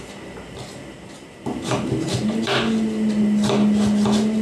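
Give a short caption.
Kitchen knife chopping a carrot into cubes on a wooden cutting board.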